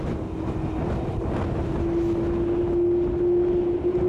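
Airbus A300-608ST Beluga's General Electric CF6-80C2 turbofans whining on the landing roll, one steady tone rising slowly in pitch, over heavy wind buffeting on the microphone.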